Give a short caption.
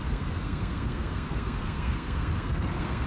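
Strong gusty wind: a ragged low rumble of wind buffeting the microphone, over a steady rush of wind through the trees.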